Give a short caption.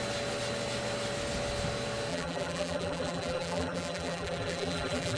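Abrasive paper on a hand sanding block rubbing back and forth over cured body filler, over a steady machine hum with a constant tone, like a vacuum or dust extractor running.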